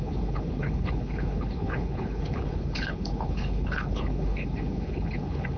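A person chewing food quietly, with soft mouth clicks and a few sharper clicks about halfway through.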